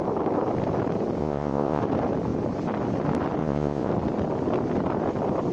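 Strong wind buffeting the camera's microphone, a steady dense rumbling rush.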